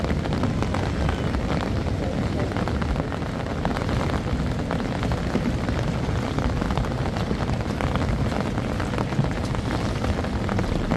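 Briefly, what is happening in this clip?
Steady patter and splash of water, many small drops and splashes with no break.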